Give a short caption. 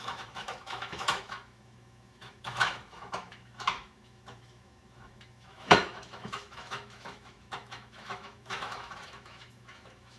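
Kitchen clatter: scattered clicks and knocks of metal tongs against a plate and a deep fryer as fried chicken is lifted out, over a steady low hum.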